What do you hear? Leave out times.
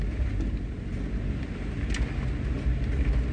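Land Rover engine and drivetrain running under way, heard from inside the cab as a loud, steady low rumble.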